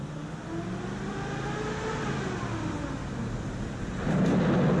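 1962 Chevrolet C30 wrecker truck's engine pulling up a gravel road, its pitch rising and falling as it accelerates. About four seconds in it gets much louder as the truck comes close.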